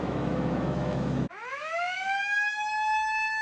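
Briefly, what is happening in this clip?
Excavator engine running while its steel bucket scrapes and clunks through blasted granite rubble.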